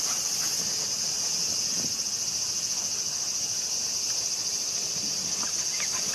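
Steady high-pitched drone of a summer insect chorus, with a few faint rustles in the grass near the end.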